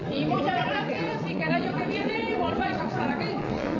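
Only speech: a woman talking, with chatter from other people in the room.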